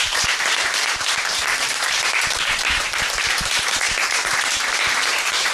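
Audience applause: many hands clapping in a dense, irregular patter.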